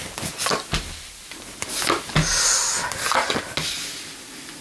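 Tarot cards being handled and laid down on the table: a few separate light taps, with a short papery rustle of a card sliding about halfway through.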